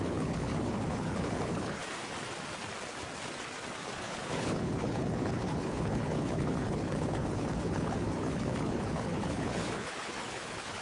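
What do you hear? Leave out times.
Open-cockpit Boeing PT-17 Stearman biplane's radial engine running loud and steady over a rush of wind.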